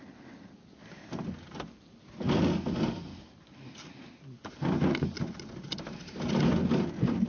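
Silver Fox rabbits scuffling in a wooden hutch with a wire floor: four short bursts of scrabbling and scraping as a buck tries to mount a doe that is refusing to breed.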